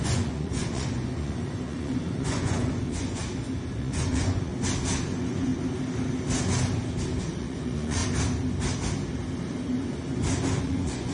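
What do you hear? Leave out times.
Intermodal freight train of wagons carrying lorry trailers rolling past at speed: a continuous rumble with a steady hum and sharp wheel clicks at irregular intervals.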